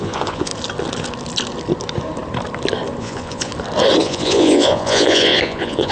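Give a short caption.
A person chewing and biting stewed monkfish close to a clip-on microphone: wet mouth clicks, smacking and crunching as meat is gnawed off the bony pieces, with a few louder bites now and then.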